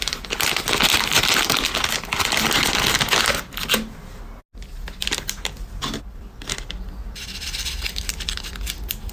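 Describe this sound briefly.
Crinkly plastic candy wrappers being torn open and rustled by gloved hands, in a series of short bursts broken by abrupt cuts.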